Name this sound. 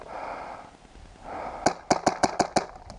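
paintball marker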